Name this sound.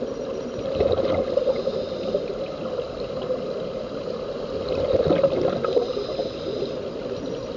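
air bubbles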